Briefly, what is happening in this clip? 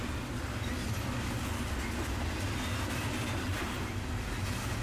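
Double-stack container freight train rolling past at speed: a steady rumble and rush of wheels on rail.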